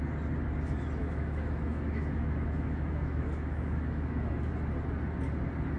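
Steady cabin noise inside an Airbus A320 airliner: an even rush of engines and airflow over a constant low hum.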